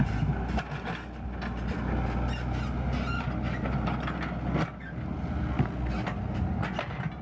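Komatsu mini excavator's diesel engine running steadily under hydraulic load, with repeated knocks and clatters as the bucket digs and scrapes soil.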